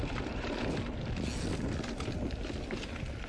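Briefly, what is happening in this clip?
Heavy wind buffeting the microphone of a moving camera, with frequent short knocks and rattles mixed in.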